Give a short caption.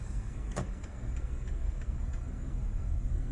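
Low, steady rumble of a car's engine and road noise inside the cabin as it creeps through traffic.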